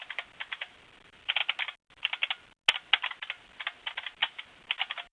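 Computer keyboard typing: faint key clicks in quick bursts, with short pauses between them and one sharper click about halfway through.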